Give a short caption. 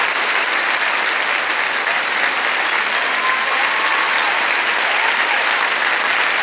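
Theatre audience applauding steadily at a curtain call, with a few short calls from the crowd rising over it.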